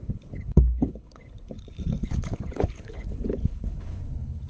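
Irregular clicks and knocks of a fishing rod and reel being worked and a fish lifted aboard a sit-on-top kayak, with one heavy thump about a second in.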